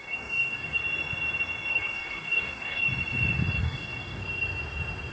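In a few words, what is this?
squeal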